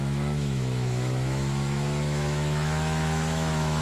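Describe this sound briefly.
Enduro dirt bike engine held at high revs.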